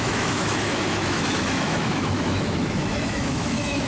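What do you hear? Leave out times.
Double-stack container train rolling past close by: a steady rumble and clatter of steel wheels on the rails.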